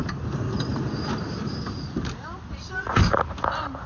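Low rumbling handling and wind noise on a phone microphone, then a loud thump a little after three seconds in and a smaller one about half a second later.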